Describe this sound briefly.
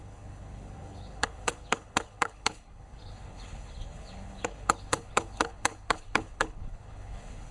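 Wooden mallet striking a timber-framing chisel, chopping out the waste between bored holes in a mortise in a wooden sill.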